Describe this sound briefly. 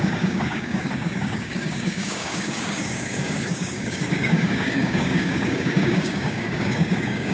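A long freight train of open-top gondola wagons passes close by at speed, its wheels on the rails making a steady rumble with a rapid clatter.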